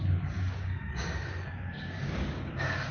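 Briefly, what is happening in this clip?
A man breathing hard after push-ups.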